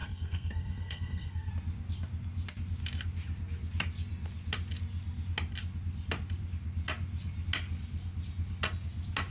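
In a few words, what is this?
handsaw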